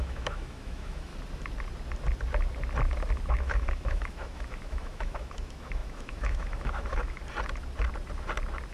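Scattered small pops and crackles of fireworks going off, irregular and several a second, over a steady low rumble.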